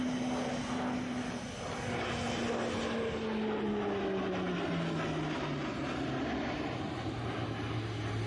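Grumman E-2C Hawkeye's twin Allison T56 turboprops and propellers running loud as the aircraft makes a low pass overhead. The propeller hum drops steadily in pitch as it passes and pulls away, then holds low near the end.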